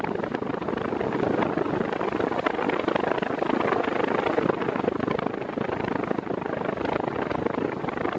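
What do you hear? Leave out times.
Arno Ultra Silence Force 40 cm (VU40) fan running, its strong airflow of about 43 km/h rushing steadily past the anemometer in front of its grille.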